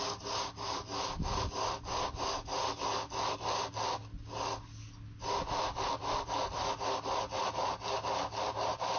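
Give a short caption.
Wet concrete being screeded: a long straight board worked back and forth along the top of the forms, scraping through the concrete in fast, even sawing strokes with a couple of short pauses.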